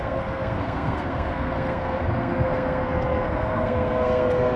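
A steady engine drone with a slowly falling tone, growing louder toward the end, over a low rumble.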